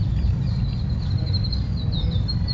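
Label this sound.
bird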